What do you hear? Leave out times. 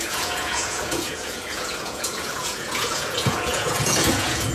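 Pans simmering on a stovetop, with a steady bubbling, hissing noise.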